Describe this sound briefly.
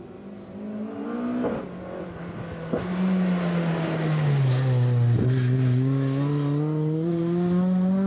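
Rally car passing at speed through a bend.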